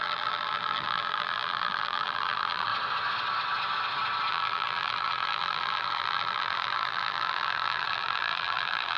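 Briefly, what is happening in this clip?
HO scale model train running steadily: the Athearn Genesis ES44AC locomotive's motor and gears whirring, with the metal wheels of the locomotive and freight cars rattling along the track.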